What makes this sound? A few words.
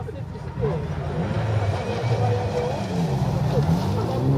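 car engine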